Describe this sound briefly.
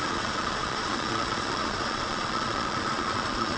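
Steady background hiss with a faint steady hum; no distinct event stands out.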